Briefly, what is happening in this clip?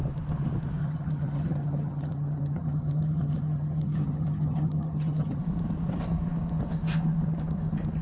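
Alpine mountain coaster sled running along its rail: a steady low hum over a rumble, with scattered clicks.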